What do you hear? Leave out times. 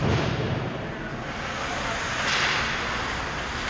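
Ice hockey play close to the net: skate blades scraping and spraying ice in several bursts.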